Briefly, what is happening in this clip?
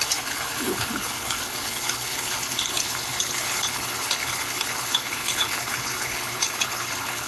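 Cream being stirred into chicken in a still-hot pan: repeated clicks and scrapes of the spoon against the pan over a steady sizzle.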